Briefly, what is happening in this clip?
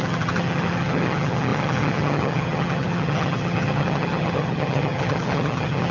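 KiHa 120 diesel railcar running along the track: steady wheel-on-rail noise with the diesel engine underneath.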